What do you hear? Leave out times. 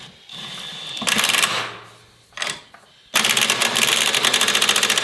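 Cordless impact driver hammering a replacement bolt into a mower deck bracket.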